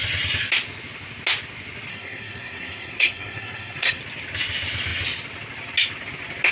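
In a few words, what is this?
knocks and motor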